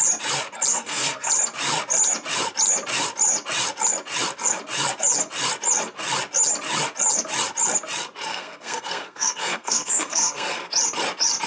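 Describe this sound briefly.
Shop-made scratch stock scraping a Grecian ogee molding profile into the edge of a wooden board.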